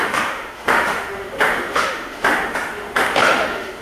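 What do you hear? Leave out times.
Table tennis rally.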